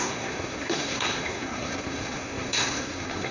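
A spatula stirring mutton pieces and onions in an open metal pressure cooker, knocking against the pot four times over a faint steady sizzle of the frying meat.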